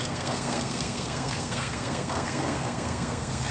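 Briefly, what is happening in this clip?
Water spraying steadily from a garden-hose toy sprayer and spattering onto the pool and grass.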